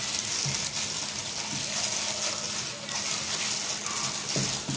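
A plastic-gloved hand kneading seasoned fish paste in a pot: a continuous run of soft, irregular squishing, slapping and crinkling noises.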